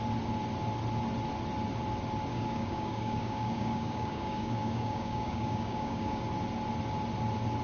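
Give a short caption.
Steady machine hum with a constant rushing noise under two steady tones.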